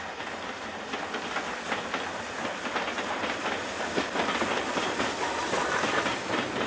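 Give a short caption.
A train passing.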